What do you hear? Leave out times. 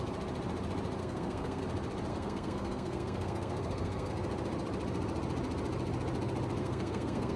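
Multi-head computerized embroidery machine running steadily, its needles stitching thread into velvet at a fast, even rhythm.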